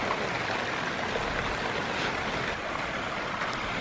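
Heavy rain falling, a steady even hiss of rain on wet ground and puddles.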